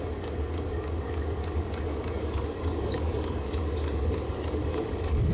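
Diesel heater's fuel dosing pump ticking evenly, several times a second, as it primes diesel through the fuel line, over the steady hum of the heater's blower motor. A brief low thump comes near the end.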